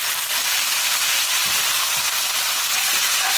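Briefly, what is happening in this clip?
Chicken pieces and sliced onions frying in oil in a nonstick pan: a steady sizzle as the chicken is seared before the coconut milk goes in, turned now and then with a silicone spatula.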